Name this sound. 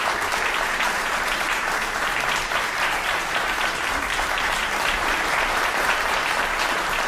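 audience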